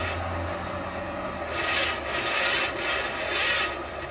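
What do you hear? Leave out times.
Radio-controlled steering drive of a golf-cart-sized RC car.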